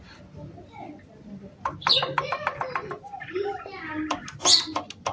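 Pistons of a Chevy 1.6 four-cylinder engine being rocked by hand in their bores, clicking rapidly against the cylinder walls in two short runs. The clicking shows the pistons have excessive play in the worn bores.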